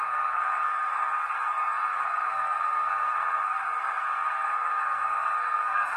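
A Nusser sound decoder in an H0 model of the Taurus electric locomotive plays its running sound through the small onboard speaker: a steady rushing hiss with a faint high whine, and the whine stops near the end. The hiss comes partly from the loose rear pantograph, which vibrates because it sits right above the speaker.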